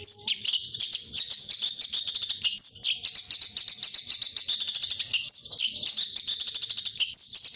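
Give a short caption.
Cendet (long-tailed shrike) singing loudly in a rapid, unbroken stream of short, high chattering notes.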